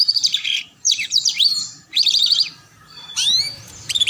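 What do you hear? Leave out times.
Canary singing in the chattering 'ngeriwik' style.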